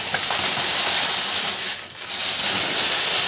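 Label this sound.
plastic bag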